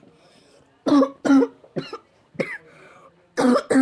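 A boy coughing several times in short fits, two close together a second in, a couple of lighter ones after, and a harder pair near the end.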